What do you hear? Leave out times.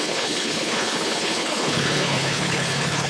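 Ford Mondeo III 2.0 litre CJBA Duratec four-cylinder petrol engine idling steadily, heard up close under the bonnet.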